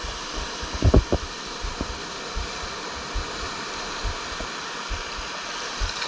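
Small surf washing up the beach as a steady hiss, with irregular low thumps on the body-worn camera's microphone and one stronger thump about a second in.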